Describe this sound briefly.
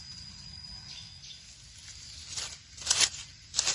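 Dry leaf litter rustling and crackling as a hand picks and handles a mushroom on the forest floor.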